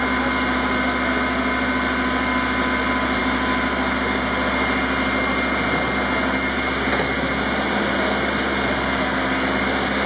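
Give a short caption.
Steady mechanical drone with several held tones over a low hum, from the equipment powering a MiG-29's landing-gear swing test.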